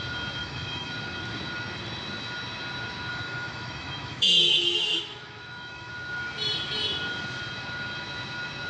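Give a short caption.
Level-crossing warning alarm sounding steadily over a low rumble of traffic and the approaching train.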